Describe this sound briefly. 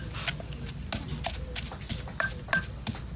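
Kitchen knife chopping on a wooden cutting board.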